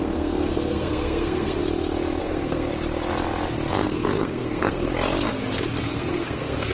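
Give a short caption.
Honda 400EX quad's single-cylinder four-stroke engine running under changing throttle, its pitch rising and falling. Knocks and clatter come from the machine bouncing over rocks.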